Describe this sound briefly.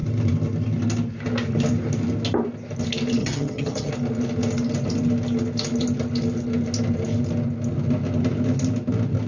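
Water pouring from a tipped cooking pot into a metal sink in a steady splashing stream: the vinegar wash water being drained off pieces of goat meat.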